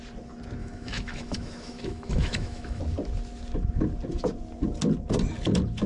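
A landed fish flopping on a fiberglass boat deck: a run of sharp slaps and knocks, thickest and loudest near the end, over a steady low hum.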